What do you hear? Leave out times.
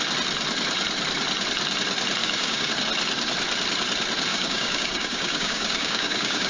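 An engine running steadily at a constant speed, an even drone with no changes.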